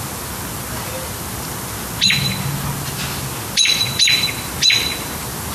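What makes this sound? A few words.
bird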